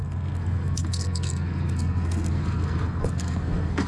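Light metallic clicks and rattles of a crankbait's treble hooks as the lure is worked free of a small bass, over a steady low hum.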